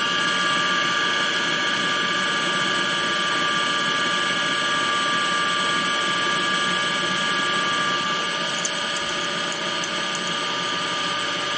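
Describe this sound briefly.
Home-built CNC lathe spindle running at steady speed: a loud, even whine with several steady tones over a constant mechanical hum.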